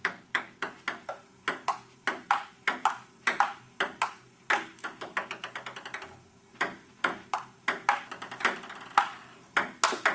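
Table tennis rally: the plastic ball clicking sharply off the paddles and the table in a quick back-and-forth, about two to three hits a second. Twice a rapid run of smaller, quickening bounces breaks in, and the sound cuts off suddenly near the end.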